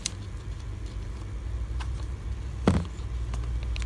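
Scattered sharp clicks and ticks from a shrink-wrapped cardboard box being worked open at its edge, the loudest a knock about three seconds in, over a low steady hum.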